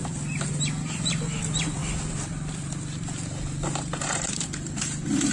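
A few short bird chirps over a steady low hum, then a sack rustling and crinkling in several quick bursts from about four seconds in.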